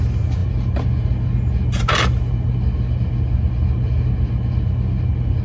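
Steady low background hum, with a couple of faint clicks and one sharper clack a little over one and a half seconds in: rocks being handled in a plastic container of water.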